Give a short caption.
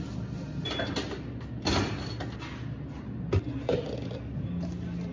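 Bubble-tea drinks being made: hard plastic cups and utensils knock and clack on the counter as separate sharp hits.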